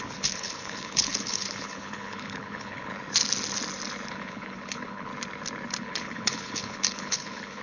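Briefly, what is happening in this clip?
Handling noise from a small die-cast toy car held and turned in the fingers.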